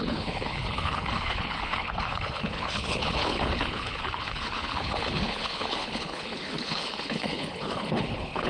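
Mountain bike riding down a rocky trail: tyres crunching over loose stones and the bike clattering over bumps, with one sharp knock near the end.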